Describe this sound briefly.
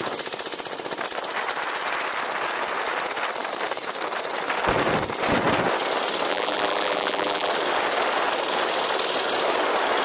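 A 199cc Jintian 165F single-cylinder air-cooled diesel engine on a mini bike, running under load while the bike is ridden, with a fast, even run of firing knocks.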